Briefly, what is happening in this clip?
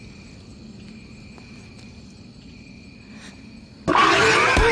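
Night insects chirring steadily in thin high tones.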